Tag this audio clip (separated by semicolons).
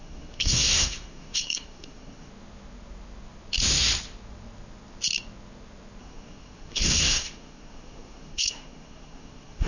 hiss; deodorant; steam; aerosol; perfume; air-freshener